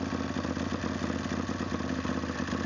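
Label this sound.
lawnmower engine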